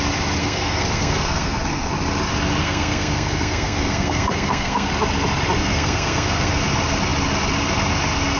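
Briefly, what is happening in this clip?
AMC 232 straight-six in a 1966 Rambler Classic 770 idling steadily on one of its first runs as a newly installed engine.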